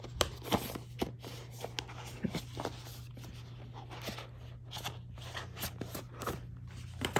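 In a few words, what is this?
packaging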